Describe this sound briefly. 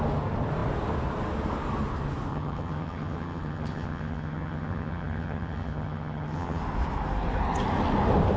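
Street traffic: several cars passing one after another on a road, the tyre and engine noise of each swelling and fading away.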